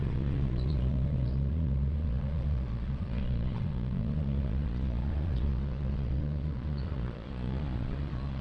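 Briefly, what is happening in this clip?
Steady motor-vehicle road noise.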